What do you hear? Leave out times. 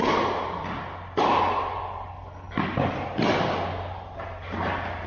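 A tennis serve and rally.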